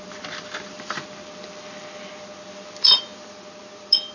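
Two light clinks with a brief high ring, the louder about three seconds in and a second a second later, as a paintbrush is knocked against a glass water jar while being wetted. Faint soft taps and rustles of the brush being picked up come before.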